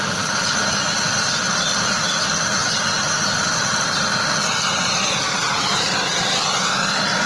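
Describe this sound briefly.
Handheld butane-cartridge blowtorch burning with a steady hiss while brazing copper refrigerant pipes in a chest freezer's compressor compartment.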